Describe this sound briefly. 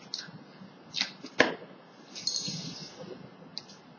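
Scattered light clicks and taps from small plastic electrical switches and extension-board fittings being handled.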